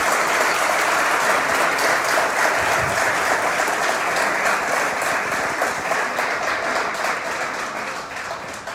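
Audience applauding: a room full of people clapping steadily, dying away near the end.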